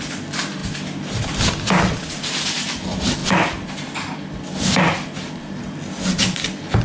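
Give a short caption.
Large kitchen knife cutting a watermelon on a plastic cutting board.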